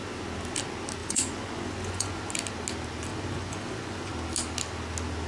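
Small plastic LEGO pieces clicking and snapping together as a model is put together by hand: a handful of short, sharp clicks, the loudest about a second in and another sharp one near the end.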